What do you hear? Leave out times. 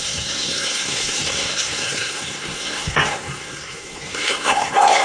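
Mince and spices frying in hot oil in an aluminium kadai, sizzling steadily, with a couple of knocks from the slotted spoon against the pan.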